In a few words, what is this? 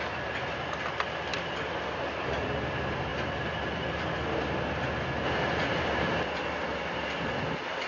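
diesel locomotive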